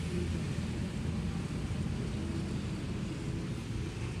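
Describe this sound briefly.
Steady road traffic noise with vehicle engines running.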